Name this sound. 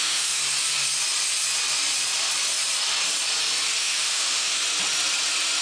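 power tool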